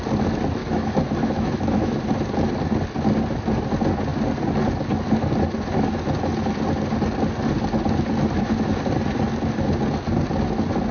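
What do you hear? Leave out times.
Heavy rain drumming steadily on a car's roof and windows, heard from inside the car cabin as a dense, unbroken patter.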